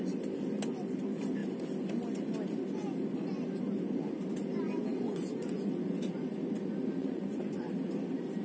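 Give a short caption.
Steady cabin noise of an Airbus A320-family airliner taxiing, heard from inside the cabin: the even hum of the jet engines at low taxi thrust, holding level without rising.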